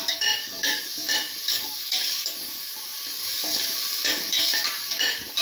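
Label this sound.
stirring pan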